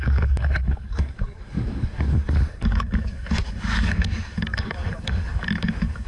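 Knocks, clicks and rubbing of an action camera being grabbed and handled, over a choppy low rumble.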